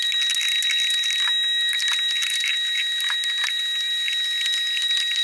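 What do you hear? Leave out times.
Sped-up kitchen food-prep sounds: quick, irregular clicks and taps of a knife on a plastic cutting board, with the odd clink, over a steady high whine.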